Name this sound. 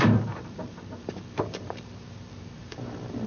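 door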